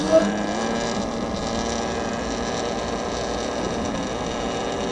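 Talaria XXX electric dirt bike's motor whining steadily while riding. The pitch climbs in the first half-second as it picks up speed, with one short loud peak just after the start.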